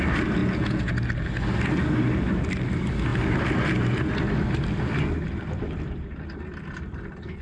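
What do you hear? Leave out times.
Water spraying and splashing inside a running dishwasher, heard through a waterproof camera sitting in the tub.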